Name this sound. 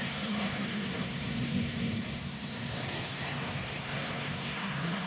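kart engine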